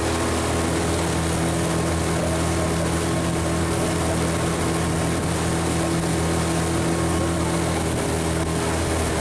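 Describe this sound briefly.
Outboard motor of a coach's launch running steadily at cruising speed, its pitch shifting slightly a few times as the throttle changes.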